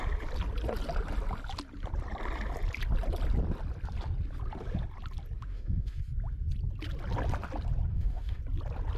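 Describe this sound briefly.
Kayak paddle strokes splashing in the water and water washing along the hull, with irregular small splashes and knocks over a steady low rumble.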